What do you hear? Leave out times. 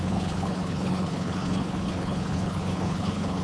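Cessna 150's four-cylinder Continental O-200 engine and propeller in cruise flight, heard inside the cockpit as a loud, steady, unchanging drone.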